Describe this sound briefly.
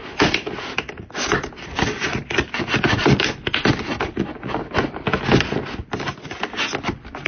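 A thin pry card scraping and clicking in the seam between an LG UltraFine 5K monitor's back cover and its screen, working the back cover loose.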